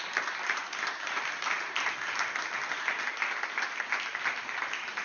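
Audience applauding, many people clapping densely and steadily.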